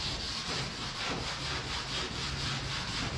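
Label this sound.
scrubbing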